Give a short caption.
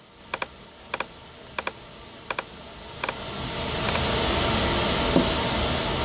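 Pink-noise test signal playing through the room's loudspeakers, a steady even hiss.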